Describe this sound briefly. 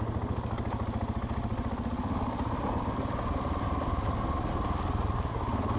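Husqvarna dirt bike engine running while it is ridden down a rocky trail, its note rising and falling a little with the throttle.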